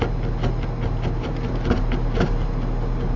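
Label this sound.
repair tool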